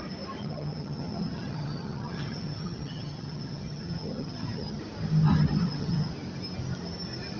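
City street ambience: a low traffic rumble with fragments of passers-by talking, and a thin steady high tone throughout. There is a brief louder swell about five and a half seconds in.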